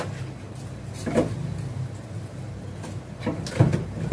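Several short knocks and clatters of kitchen items being handled over a steady low hum, with a cluster of knocks near the end.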